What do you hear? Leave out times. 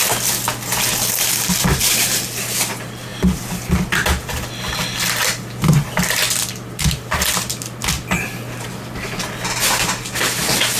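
A cardboard 2020 Panini Limited football hobby box being opened and handled.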